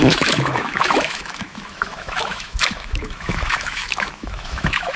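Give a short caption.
Kayak paddle blades dipping and pulling through calm water, with irregular splashes and drips running off the blades.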